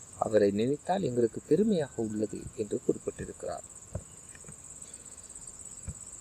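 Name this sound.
voice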